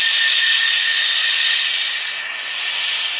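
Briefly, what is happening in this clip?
Steady hissing noise, like static or escaping steam, with thin high whistling tones held through it and nothing deep underneath.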